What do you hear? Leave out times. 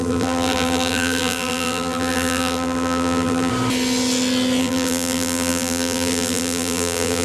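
Woodworking machines cutting walnut in turn: a jointer running steadily as a board is fed over it.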